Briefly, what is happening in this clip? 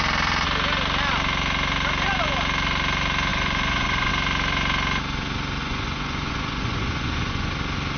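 A portable fuel pump's engine running steadily.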